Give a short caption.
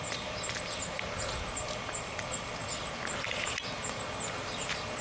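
A heifer's hooves and a man's boots walking on pavement: a few scattered sharp clicks.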